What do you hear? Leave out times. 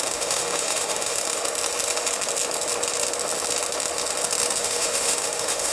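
Thin wire overheating under test current: its insulation crackles and sizzles as it smokes, over a steady hum.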